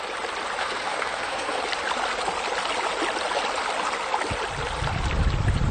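Steady trickle of running water, like a spa spilling over into a pool. A low rumble comes in about three-quarters of the way through and grows louder.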